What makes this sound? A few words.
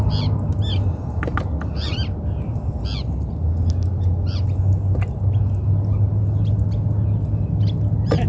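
bird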